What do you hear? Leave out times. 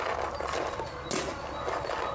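Paintball marker firing single shots.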